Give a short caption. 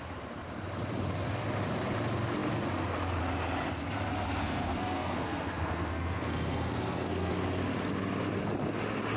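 Diesel locomotives of a slow freight train approaching: NYS&W EMD SD40T-2 and SD40-2 units, each with a 16-cylinder 645 engine.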